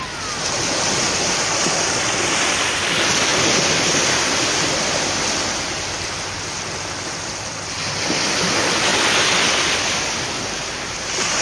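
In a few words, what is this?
waves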